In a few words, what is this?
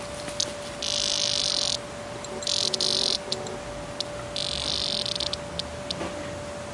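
cicada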